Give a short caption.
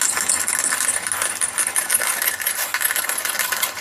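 Leatherman multitool can opener levering and cutting around the rim of a tin can.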